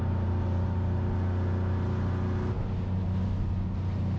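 Yamaha 250 outboard motor running steadily at cruising speed, with water and spray rushing along the hull. The engine note shifts slightly about three seconds in.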